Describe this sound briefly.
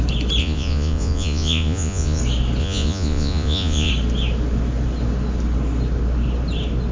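Many short chirps of wild songbirds coming in through the open window.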